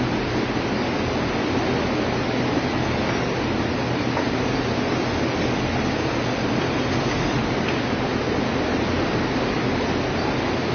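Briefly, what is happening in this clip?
Steady hum and hiss of milking-parlour machinery running, with a low hum underneath.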